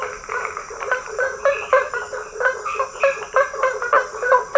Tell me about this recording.
Behind the church, in the small village of Praia do Sono, toads are singing. Beach in background very far away... Recorded by a MS Setup Schoeps CCM41+CCM8 in a Zephyx Windscreen by Cinela, Recorder Sound Devices 633, Sound Reference: BRA170219T10